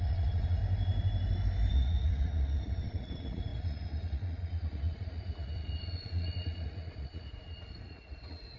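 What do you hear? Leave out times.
A diesel-hauled passenger train rolls past, its wheels and coaches making a heavy low rumble with a rapid thumping.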